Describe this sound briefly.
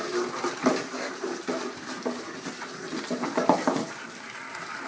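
Plastic bag crinkling and rustling, with a box scraping and knocking on a wooden floor as a ferret drags the bagged box along. There are many small irregular crackles and clicks throughout.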